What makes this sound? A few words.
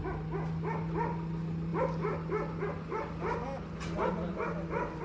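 dog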